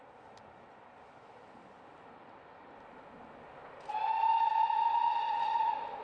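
GWR Castle Class 4-6-0 steam locomotive approaching under steam, its running noise slowly growing louder; about two thirds of the way in it sounds its steam whistle, one loud, steady blast of about two seconds.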